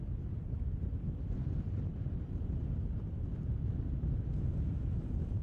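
Wind buffeting the microphone: a steady, loud low rumble with no bird calls standing out.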